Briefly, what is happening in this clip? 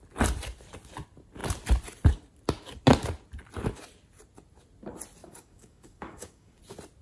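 Hands squeezing, pressing and folding slime and soft modelling clay, giving a close run of sticky clicks and pops.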